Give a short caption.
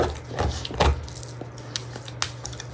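A German shorthaired pointer gnawing a beef soup bone.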